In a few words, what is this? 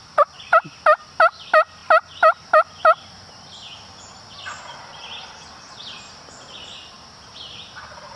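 turkey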